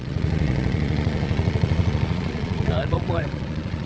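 Yanmar NS40 horizontal single-cylinder diesel engine running steadily with a rapid, even chug, running smoothly and in good order.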